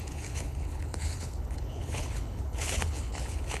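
Footsteps on dry leaf litter, a soft step roughly every second, over a steady low rumble on the phone microphone.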